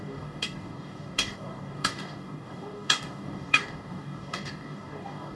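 A cooking utensil knocking against the pot about seven times, roughly every 0.7 s, with a slight metallic ring, while a simmering meat-and-potato stew is stirred.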